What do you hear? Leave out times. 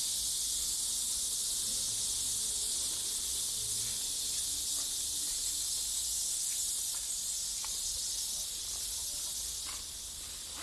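Chorus of cicadas.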